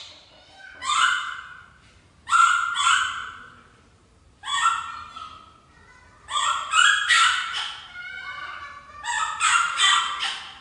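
Baby monkey giving short, high, harsh calls over and over, in clusters of one to four calls, every second or two.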